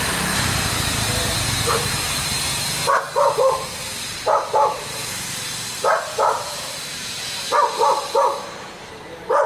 Ln., Zhulin Rd., Yonghe Dist., New Taipei City - a small alley
a small alley, Dogs barking, Carpentry Workers, Construction Sound, Sony ECM-MS907, Sony Hi-MD MZ-RH1